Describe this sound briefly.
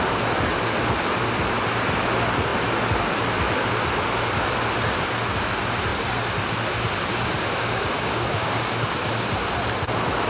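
Ocean surf rushing onto a sand beach: a steady, even wash of breaking waves.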